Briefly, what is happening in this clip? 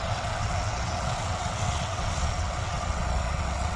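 Miele canister vacuum cleaner running steadily, its motor giving a constant whine.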